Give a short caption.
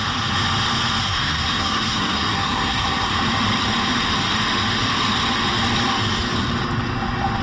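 Arctic Cat two-stroke snowmobile engines running steadily on a ride, heard from a moving sled.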